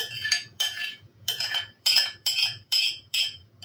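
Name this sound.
spoon and bowl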